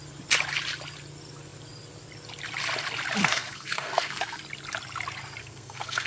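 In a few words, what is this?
water splashing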